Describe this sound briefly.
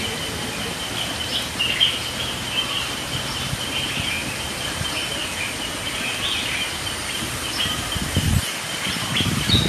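Birds chirping and calling in short phrases and long broken trills over steady outdoor background noise.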